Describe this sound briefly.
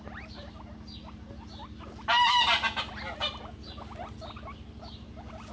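Farmyard waterfowl calling.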